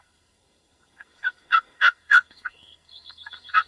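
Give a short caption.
Gould's wild turkeys calling.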